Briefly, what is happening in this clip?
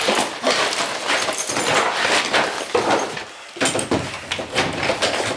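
Rustling and bumping of a hurried scuffle at a door: a paper shopping bag being rummaged through and jostled, with knocks and thuds against the door.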